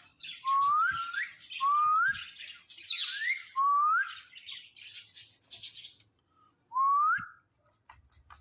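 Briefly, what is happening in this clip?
Caged Indian ring-necked parakeet giving a run of about ten short whistles, each sweeping sharply upward, mixed with harsher chatter. Rows of quick sharp clicks come in between.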